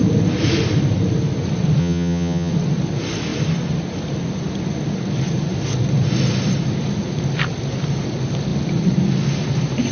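Wind buffeting the microphone: a steady low rumble that rises and falls slightly, cutting off suddenly near the end.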